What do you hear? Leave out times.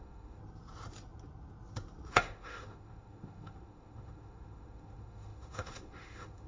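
Kitchen knife slicing carrots on a wooden cutting board.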